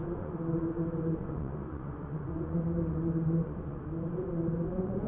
Neos Kosmos, Athens - wind in window
Interconti hotel, wind blowing through a window
(Sony PCM D50)
8 April, 18:40